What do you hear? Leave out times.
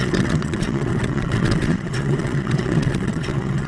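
Kayak hull pushing through thin sheet ice.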